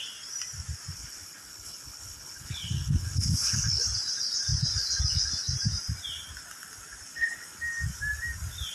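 Outdoor ambience among palms: a bird gives a short falling call about every two seconds, with a few short steady whistled notes near the end. A high buzz comes in around three and a half seconds in. Low rumbling thumps on the microphone are the loudest part, in the middle.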